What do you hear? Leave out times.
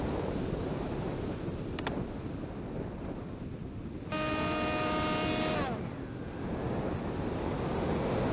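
Onboard an RC model airplane in flight.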